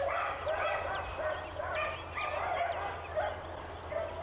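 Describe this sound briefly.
Dogs at a boarding kennel barking without let-up, many barks and yips overlapping one another.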